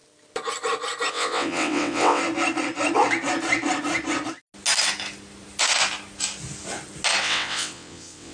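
Fine-bladed jeweler's saw cutting through a coil of copper wire held in a vise, a rapid run of even scraping strokes that stops suddenly. Then three short, separate knocks.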